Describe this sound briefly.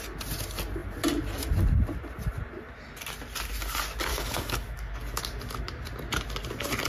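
Paper banknotes rustling and crinkling as a stack is handled and slid into a clear plastic binder pocket, with scattered small crackles throughout.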